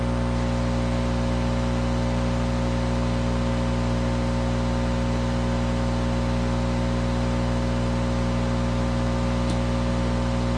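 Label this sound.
mains hum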